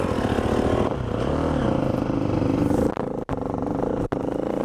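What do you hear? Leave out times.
KTM enduro dirt bike engine running under load.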